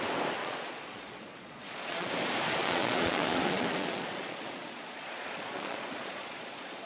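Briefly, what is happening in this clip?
Small waves breaking and washing up a sand-and-shingle beach.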